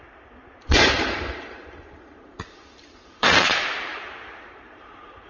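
Roman candle firing: two loud shots about two and a half seconds apart, each trailing off over a second or so, with a faint click between them.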